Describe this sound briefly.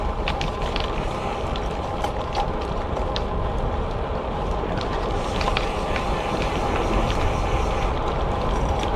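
Road bike rolling along on tarmac: steady tyre rumble and wind rush with the drivetrain running, and a few light clicks now and then.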